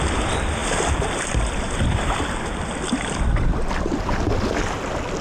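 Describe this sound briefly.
Whitewater rapid rushing around a kayak, with paddle strokes splashing close by and wind buffeting the microphone.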